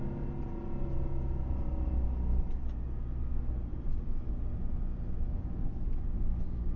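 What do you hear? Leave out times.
Toei city bus under way, heard from inside the cabin: the diesel engine revs climb and ease off several times over a heavy low road rumble.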